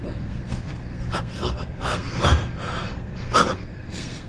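A person breathing and gasping faintly, a run of short breaths with one sharper gasp about three and a half seconds in.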